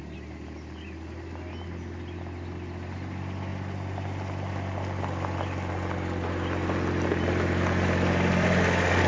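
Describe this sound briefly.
A motor vehicle's engine running with a steady low hum.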